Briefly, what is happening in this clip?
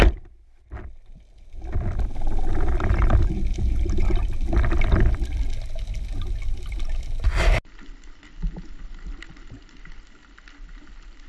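Underwater sound from a camera mounted on a speargun.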